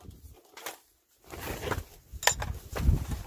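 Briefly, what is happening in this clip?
Handling noise from a Remington 700 bolt-action rifle in a metal MDT chassis: scattered metallic clicks and knocks as it is picked up and its AICS magazine is worked into the well.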